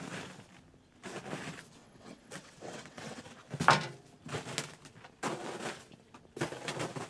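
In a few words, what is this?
footsteps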